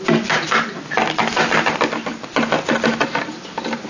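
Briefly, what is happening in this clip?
Small plastic toy figures tapped quickly on a tabletop as they are hopped along.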